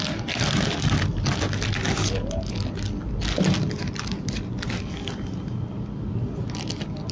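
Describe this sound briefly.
Thin plastic courier mailer bag being torn open and handled: crinkling and tearing plastic in irregular bursts.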